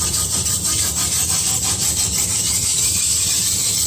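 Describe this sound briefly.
Scattered short handling sounds and a few sharp knocks as a wet combination whetstone is turned over to its finer side.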